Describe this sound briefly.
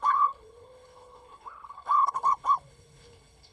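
Zebra dove (perkutut) singing.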